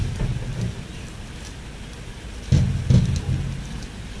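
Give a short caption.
Metal link watch bracelet clinking and clicking faintly as it is handled and fastened around the wrist.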